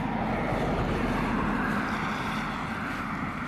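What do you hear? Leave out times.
A car passing on a wet street.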